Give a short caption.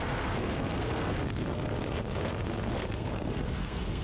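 Steady wind rushing over the microphone of a Yamaha R15 V4 rider at about 80–100 km/h, with the bike's engine and road noise underneath.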